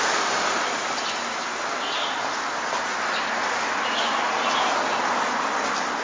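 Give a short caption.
Outdoor background noise, a steady hiss that swells and fades slowly, with small birds giving short faint chirps now and then.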